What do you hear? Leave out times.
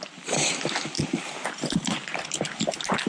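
Footsteps crunching on dry ground and brush: a string of irregular short crunches and clicks.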